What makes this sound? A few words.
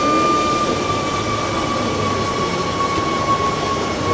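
tone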